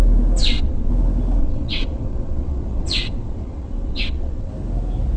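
A bird's short chirps, four of them about a second apart, over a low steady hum.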